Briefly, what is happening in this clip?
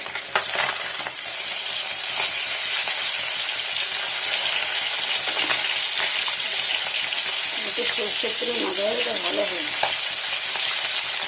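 Small bata fish frying in mustard oil in a pan, a steady sizzle throughout.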